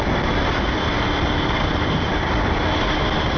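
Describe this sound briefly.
Steady rush of wind and road noise on a Lifan KPR 165 motorcycle cruising on a highway. The engine runs underneath at an even pitch with no change in throttle.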